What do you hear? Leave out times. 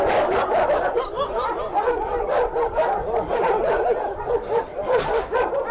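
Many kennelled shelter dogs barking at once, a dense, overlapping chorus of barks and yips that does not let up.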